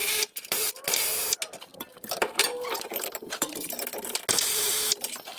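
Hand ratchet wrench clicking in a series of short bursts, working bolts loose on the RV's rear air-bag bracket.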